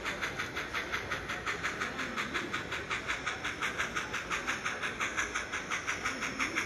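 Model steam locomotive sound, steady rhythmic chuffing at about five chuffs a second, played by the sound decoder of an N scale steam locomotive running at an even speed.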